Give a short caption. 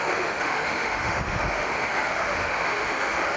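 Hyundai Rotem-built diesel-electric locomotive approaching and passing with a low engine drone.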